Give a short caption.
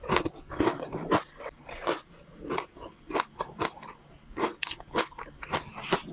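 Close-miked crunching and chewing of crushed, powdery frozen ice coated in matcha powder: a rapid, irregular run of crisp crunches with bursts of denser chewing.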